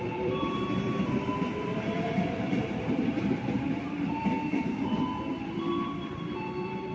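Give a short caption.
KRL electric commuter train running along the platform, with a heavy rumble of wheels and motors and a whine of several tones that slowly rise in pitch as it picks up speed.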